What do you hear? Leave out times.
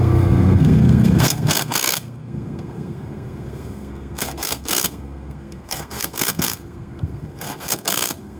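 Workshop reassembly of an engine crankcase.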